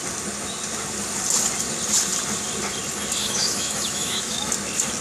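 Outdoor pond-side ambience: a steady high insect drone with a few faint chirps, and three brief sharp clicks about one and a half, two and five seconds in.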